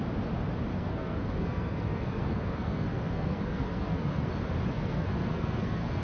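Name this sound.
river weir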